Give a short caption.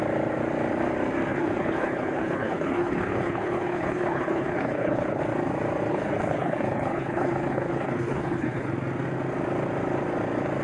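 ATV engine running while riding over a rough trail.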